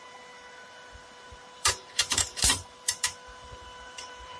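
Screwdriver tip tapping and scraping on the inverter welder's output terminal bars, a few sharp metallic clicks starting about two seconds in, the loudest one in the middle. There is no arc: the shorted output draws no spark because the welder is giving no output.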